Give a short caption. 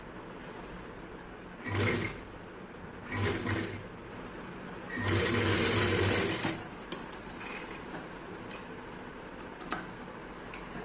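Sewing machine stitching pleats into fabric in four short runs, starting and stopping as each pleat is folded under the foot.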